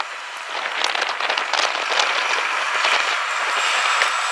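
Volvo FH semi-truck with a curtainside trailer approaching: road and tyre noise that grows louder, with scattered clicks and rattles.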